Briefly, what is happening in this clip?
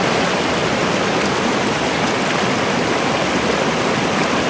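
River water rushing steadily past a large rock, an even, unbroken rushing.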